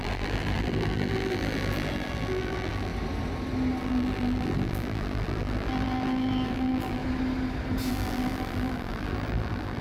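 Lorries passing with their diesel engines rumbling, and air horns sounded in several long blasts on a low, steady note.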